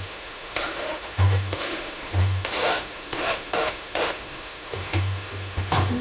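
A knife scraping chopped tomato off a plastic cutting board into a steel bowl, in a string of short, irregular scrapes and clinks. Underneath, onion, garlic and spices sizzle steadily as they fry in a covered kadai.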